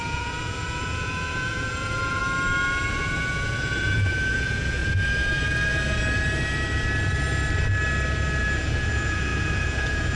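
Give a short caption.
Helicopter turbine and rotor heard from inside the cabin.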